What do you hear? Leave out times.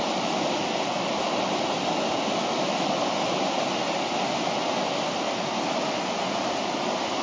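Rain-swollen mountain river rushing loudly and steadily over rapids and around boulders, a strong current of high water after rain.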